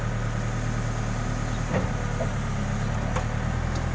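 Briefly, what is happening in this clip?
Case N Series backhoe loader's diesel engine running steadily.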